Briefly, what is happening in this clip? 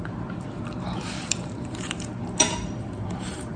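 Someone eating bún bò noodles with chopsticks: quiet chewing and mouth sounds.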